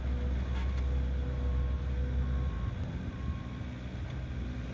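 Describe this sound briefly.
Yanmar B2-5 mini excavator's 1.1 L three-cylinder diesel engine running steadily while the hydraulic boom and bucket are worked.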